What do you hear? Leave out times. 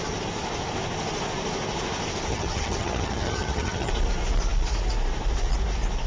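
Big Thunder Mountain Railroad mine-train roller coaster running on its track, a steady loud ride rumble.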